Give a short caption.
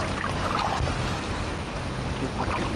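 Bathers splashing and rubbing water on themselves in a shallow pool: small scattered splashes and drips with a couple of sharp splashes, over a steady low hum.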